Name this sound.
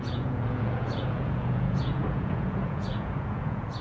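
bird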